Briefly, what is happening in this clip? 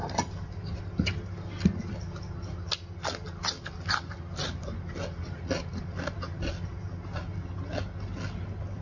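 Close-miked eating sounds: chewing, lip smacks and the crackle of cooked prawn shells being peeled by hand, with many short sharp clicks over a steady low hum.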